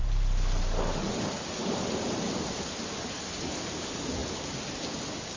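Stormy outdoor ambience: a steady rushing hiss with low rumbling, after a deep low note fades out about a second in.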